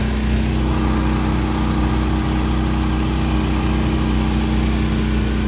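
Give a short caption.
A motorboat's engine running steadily while the boat is under way, a loud, even drone.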